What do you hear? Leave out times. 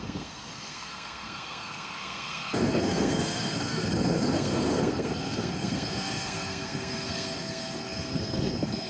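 Jet aircraft engines: first an airliner's engines during its takeoff climb.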